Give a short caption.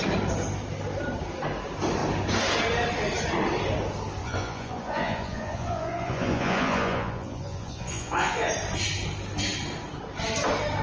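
Knocks, clinks and scrapes of hands and utensils working dough on a stainless-steel counter, over a steady low hum, with faint voices in the background.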